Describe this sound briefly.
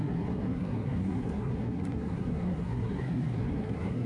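Airbus A320 cabin noise on descent, heard from a window seat over the wing: a steady, loud rumble of jet engines and rushing airflow with flaps extended.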